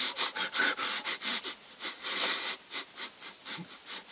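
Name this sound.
breathing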